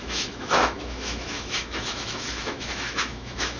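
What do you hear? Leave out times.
Scattered light clicks and knocks.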